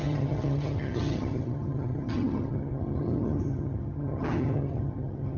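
Schindler 2600 freight elevator's car doors closing: a low hum with a few light clicks, then one loud clunk about three-quarters of the way through.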